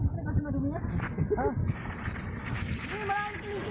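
Compressed air from a dump truck's air tank hissing steadily out of a hose, starting about a second in. It is set up to blow dust out of the truck's air filter elements.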